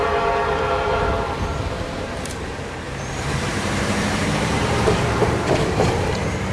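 EMD switcher locomotive's horn sounds a chord that stops about one and a half seconds in. Then its diesel engine comes up louder under throttle, with a few sharp clanks from the train near the end.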